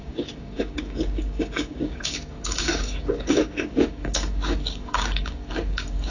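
Close-miked chewing of a crispy deep-fried lotus root sandwich (ouhe): irregular crisp crunches and wet mouth clicks.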